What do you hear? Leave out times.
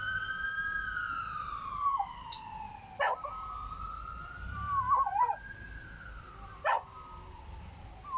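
An ambulance siren wailing in slow rising and falling sweeps, about four cycles, while a dog howls along in short bending cries between the sweeps. A few sharp clicks are heard over it.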